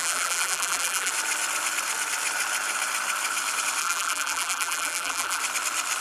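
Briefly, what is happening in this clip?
Model railway locomotive's small electric motor running steadily on the rails, a high whine with a fine rapid ticking over it; its owner thinks the noise comes from the pickup wheels rather than the motor.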